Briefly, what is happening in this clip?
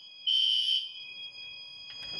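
System Sensor fire alarm horn-strobes on a Notifier system sounding the temporal-three evacuation pattern.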